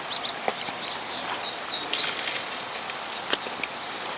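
Small birds chirping in quick, short notes, busiest in the middle, with a few sharp light clicks as tomato slices are handled on a cutting board.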